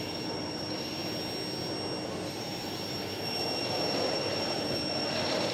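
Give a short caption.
Canister vacuum cleaner running steadily with a constant high-pitched whine, its floor head pushed back and forth over a rug.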